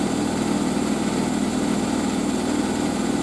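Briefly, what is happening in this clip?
Siemens Siwamat IQ 716 front-loading washing machine running with a steady, unchanging hum in the last minutes of its programme.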